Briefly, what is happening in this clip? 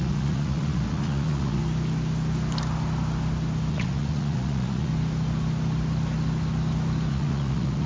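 A steady low engine drone, even and unbroken.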